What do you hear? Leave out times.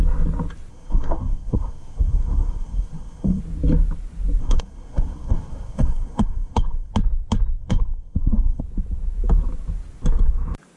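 A restored pressed-steel Tonka toy forklift being handled on a carpeted bench as its wheels are fitted: irregular knocks, clicks and thumps of metal body and wheels.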